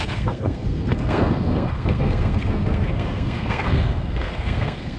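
Wind buffeting the camera's microphone: a loud, rough low rumble with hiss over it, surging now and then.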